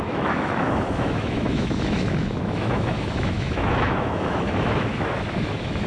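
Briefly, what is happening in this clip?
Wind buffeting a GoPro action camera's microphone, mixed with the rush and splash of water skis cutting across a lake at towing speed. The noise is loud and steady.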